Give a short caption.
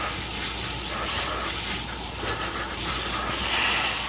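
Kitchen faucet's pull-down spray head running steadily, spraying water onto a potted plant's soil and leaves in a steel sink.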